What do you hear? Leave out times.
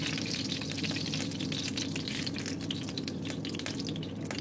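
Hot frying oil in a pan faintly sizzling, with many small scattered pops and crackles.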